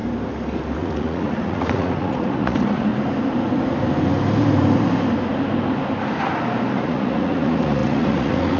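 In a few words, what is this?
car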